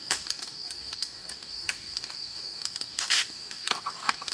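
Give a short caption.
A steady, high-pitched drone of insects in chorus, unbroken throughout.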